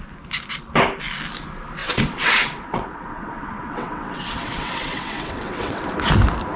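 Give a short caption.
Workshop handling noises: scattered clicks and scrapes of slip-joint pliers and cast metal pieces being moved about on a workbench.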